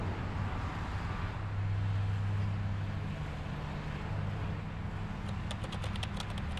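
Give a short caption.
Street ambience of road traffic, a steady low rumble.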